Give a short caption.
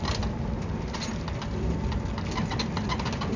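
Auto-rickshaw on the move: a steady low rumble with many small rattles and clicks.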